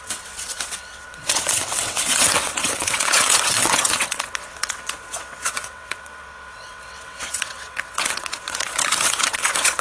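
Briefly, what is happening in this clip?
Plastic snack wrappers crinkling as they are handled and turned over, in several stretches of rustling with short pauses between.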